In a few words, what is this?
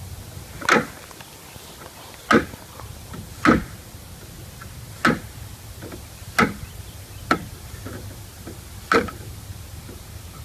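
abacus beads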